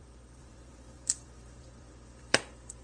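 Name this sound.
knock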